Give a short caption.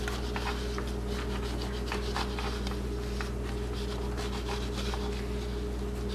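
Serrated knife sawing back and forth through a baked carrot-pineapple cake to cut off its domed top, a faint rasping scrape, over a steady low hum.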